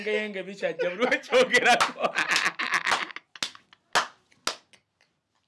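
A man speaks and then breaks into loud, hearty laughter with another man. Three sharp hand slaps follow, about half a second apart, a little under three and a half seconds in.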